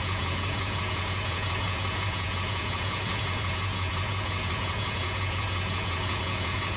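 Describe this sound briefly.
Irrigation pump motor running steadily: a constant drone with a strong low hum that holds the same pitch throughout.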